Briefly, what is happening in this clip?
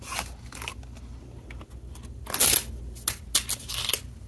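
Packaging being handled: plastic film and tissue paper crinkling and rustling in short bursts, with scattered clicks and taps.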